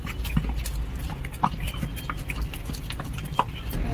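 Hand-turned granite grinding stone (aattukal) working thick lentil-and-rice adai batter: a low steady rumble of the stone pestle turning in the mortar, with irregular sharp clicks.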